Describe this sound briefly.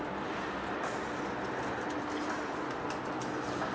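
Heavy-duty lathe running with a steady machine hum and a faint steady tone. Scattered light clicks come through.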